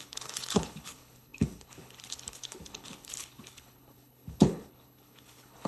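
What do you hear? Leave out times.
Wooden rolling pin rolling DAS air-dry clay flat on a paper sheet over a stone countertop: the paper crinkles and rustles under it, with a few sharp knocks as the pin is set down and pressed.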